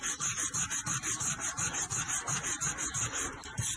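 Eraser rubbing quickly back and forth on paper, erasing a pencil line, in fast, even strokes of about five a second.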